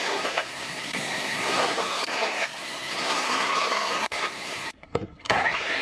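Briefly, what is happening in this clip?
Hollow-chisel mortiser chopping into a wooden board.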